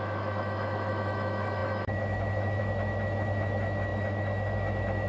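Steady machine hum with a thin high whine over a noisy hiss, changing abruptly about one and a half seconds in.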